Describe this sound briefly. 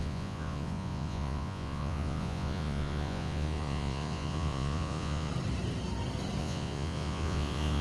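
Motorcycle engine and wind noise from a sport bike riding at low speed through city traffic, with the steady rumble of a bus and other vehicles close by.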